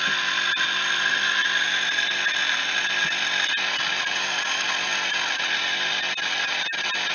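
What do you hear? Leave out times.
Miniature three-cylinder steam engine with Maudslay reversing gear running fast with a steady whir and hiss.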